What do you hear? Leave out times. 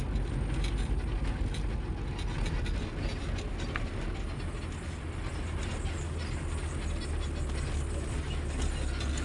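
Car driving, heard from inside the cabin: a steady low rumble of engine and road noise with tyre hiss.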